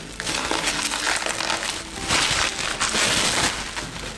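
Plastic bubble wrap crinkling and rustling as it is handled and pulled off a packaged item, in uneven bursts.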